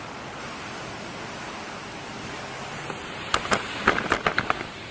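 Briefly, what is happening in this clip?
Steady splashing hiss of a pond's spray fountain.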